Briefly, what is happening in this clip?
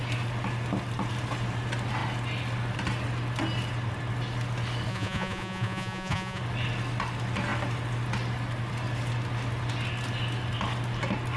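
Eggs sizzling as they fry in a frying pan, with a plastic slotted turner scraping and tapping against the pan in short, irregular clicks as the eggs are broken up and stirred. A steady low hum runs underneath.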